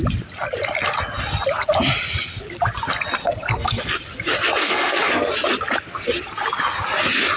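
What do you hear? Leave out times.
Kayak paddle dipping and splashing in the water beside an inflatable kayak, stroke after stroke, with water trickling off the blade.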